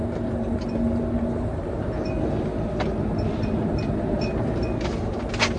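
Semi-truck diesel engine running steadily, a low rumble heard inside the cab, with a few light clicks scattered through it.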